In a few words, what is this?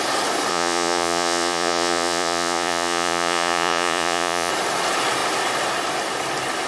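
ocean waves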